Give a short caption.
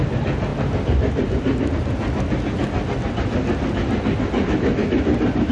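Southern Railway N15 'King Arthur' class 4-6-0 No. 777 Sir Lamiel hauling a train past at speed.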